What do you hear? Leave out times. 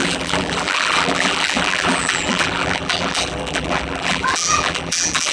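Hand snips cutting sheet aluminium in quick repeated snips, mixed with clatter and knocks of the metal being handled and worked.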